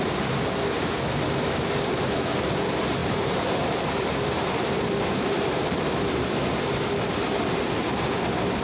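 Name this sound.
waterfall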